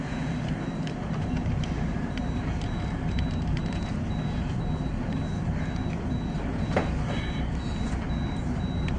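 Steady low mechanical hum with a faint high-pitched beep repeating about twice a second, and a single sharp click about six and a half seconds in.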